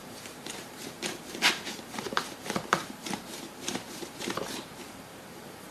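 TAKARA TOMY Kurunde Korokoro Odango Party toy, a plastic dango roller, worked by hand while it rolls rice-flour dough into balls: an irregular run of plastic clicks and rattles, busiest in the middle and thinning out near the end.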